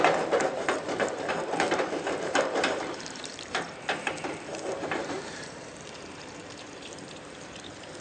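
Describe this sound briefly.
Cooking sounds at a stovetop pan.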